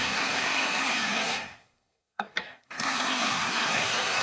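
Cordless reciprocating saw driving a fret crowning file rapidly back and forth across guitar frets, a steady mechanical buzz of the file cutting the fret wire to round over flat-topped frets. It stops about one and a half seconds in, a few short clicks follow, and it starts again about three seconds in.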